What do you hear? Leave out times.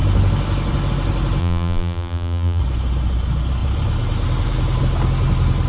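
The engine of a wooden motor longboat running steadily at speed, with a constant low drone.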